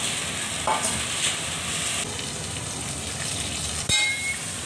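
Koi fish and spices sizzling steadily in hot oil in a steel wok as liquid is poured in from a steel bowl, with a sharp metal clink about four seconds in.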